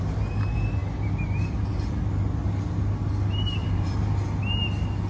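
A steady low mechanical hum, with a small bird giving short high chirps over it: two in the first two seconds, then three about a second apart.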